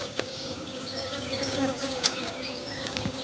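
Honeybees buzzing faintly around an opened hive, a steady hum that wavers a little in pitch, with a couple of faint clicks.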